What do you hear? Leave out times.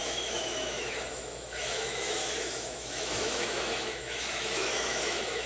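Two RC drift cars, a Sakura D4 and an MST, sliding through drifts on a smooth concrete floor: a continual hissing scrub of hard drift tyres.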